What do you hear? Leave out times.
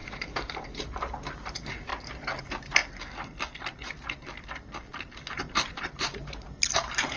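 A person chewing food.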